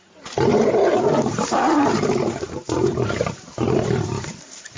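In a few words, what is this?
lion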